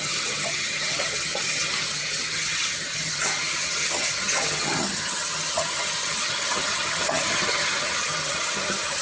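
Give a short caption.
A pot boiling on a kitchen stove, giving a steady hiss and sizzle over a low hum.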